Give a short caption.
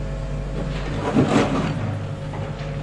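Komatsu wheeled excavator's diesel engine running steadily as it digs.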